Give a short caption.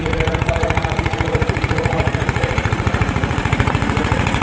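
Single-cylinder Briggs & Stratton Model 23 four-stroke gasoline engine of a Mayrath Deluxe garden tractor running as the tractor drives along, with rapid, even exhaust beats that grow louder as it comes closer.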